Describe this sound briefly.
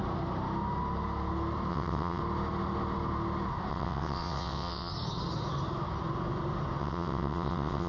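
Go-kart engine running hard at speed from the driver's seat, its note wavering up and down through the corners.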